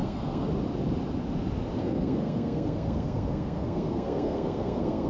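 Ocean surf breaking and washing up the beach, mixed with wind buffeting the camera microphone: a steady, deep rushing noise.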